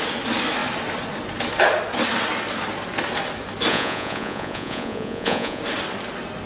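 Dry popped ball-shaped popcorn rustling and scraping as a metal scoop digs it out of a perforated stainless-steel tray and tips it into a paper cup. There are several louder scooping bursts, about two seconds apart.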